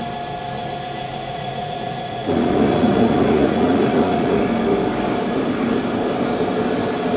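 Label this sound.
wick machine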